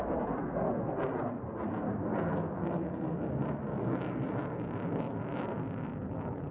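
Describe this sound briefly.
Jet aircraft flying overhead: a loud, continuous engine roar whose pitch wavers slowly.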